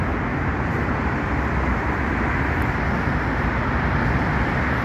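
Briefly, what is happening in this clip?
Steady city road traffic: cars running along the street.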